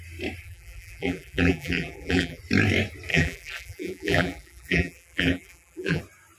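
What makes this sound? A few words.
pig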